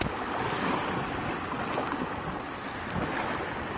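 Steady wash of surf and wind on a beach, with a few faint clicks.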